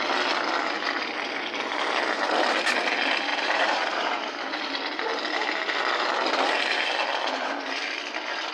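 Small toy model car rolling over brick pavers, a steady rattling clatter that swells and eases, with one sharp click about two and a half seconds in.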